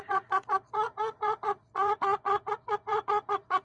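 Black Star hen clucking in fast runs of short calls, about six a second, with two brief breaks.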